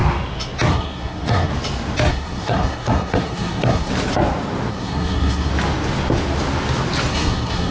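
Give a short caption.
Butcher's cleaver chopping through a goat's ribcage on a wooden stump chopping block.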